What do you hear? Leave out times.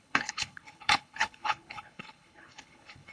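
Irregular light clicks and taps of wires, screws and fingers against a plastic switchboard as it is wired by hand.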